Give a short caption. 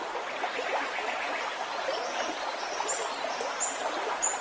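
A steady rushing hiss.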